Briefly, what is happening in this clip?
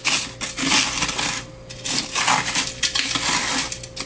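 Damp potassium nitrate crystals being crushed and broken up by hand in a glass bowl: irregular gritty crunching and crackling, with scraping against the glass.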